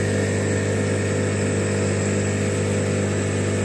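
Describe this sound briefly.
Aquarium pump humming steadily, a low electric drone with no change.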